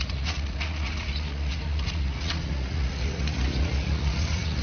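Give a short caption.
Crinkling and crackling of a plastic window-tint film sheet being handled and smoothed against wet car window glass, over a steady low hum.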